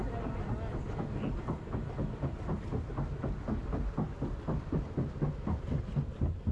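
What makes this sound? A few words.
ride lift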